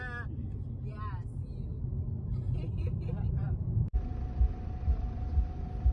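Laughter in the first moment, then steady low road noise and engine rumble inside a moving car's cabin. A sudden cut about three and a half seconds in gives way to a different low rumble with uneven thuds and a faint steady hum.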